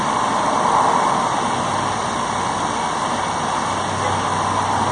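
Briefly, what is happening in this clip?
Steady outdoor background noise with a faint low rumble that swells and eases a few times.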